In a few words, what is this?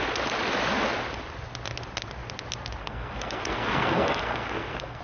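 waves and campfire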